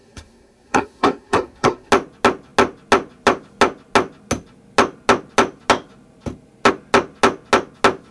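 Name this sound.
tack hammer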